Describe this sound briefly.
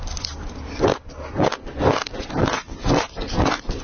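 Passion fruit seeds being chewed with the mouth close to a lapel microphone.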